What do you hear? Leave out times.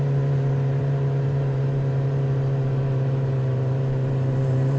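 Yamaha NMAX scooter's engine and exhaust droning at a steady cruising speed.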